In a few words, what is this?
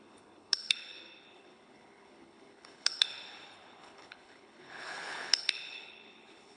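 clicker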